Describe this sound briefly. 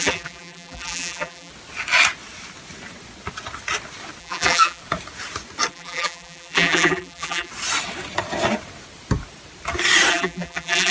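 Cardboard box being handled and opened by hand: scattered rustles, scrapes and taps.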